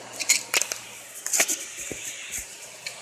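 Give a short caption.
Kitchen items clinking and knocking as they are rummaged through and handled: a scatter of sharp clicks.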